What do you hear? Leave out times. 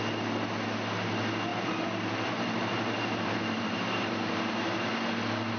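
Two diesel locomotives running slowly past at low speed: a Class 55 Deltic, powered by Napier Deltic two-stroke opposed-piston engines, leading a Class 40. Their engines give a loud, steady low note.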